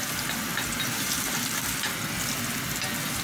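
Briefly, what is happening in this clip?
Chopped garlic sizzling in hot oil in a nonstick pan as it is sautéed first for a guisado, stirred with a wooden spoon. Scattered sharp ticks sound over the steady frying.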